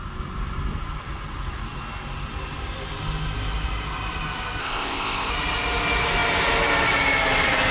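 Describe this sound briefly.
RRX Siemens Desiro HC electric multiple unit braking into the station over the rumble of its wheels.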